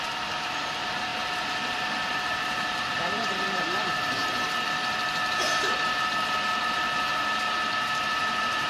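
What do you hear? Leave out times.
CNC milling machine slot-milling a metal ring in automatic mode: the spindle and end mill cut steadily, a constant whine of several high tones over a grinding cutting noise.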